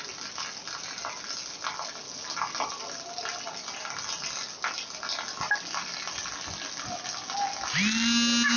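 Heavy rain falling and splashing on a wet concrete street, a steady hiss. About seven and a half seconds in, a loud held pitched sound starts over it.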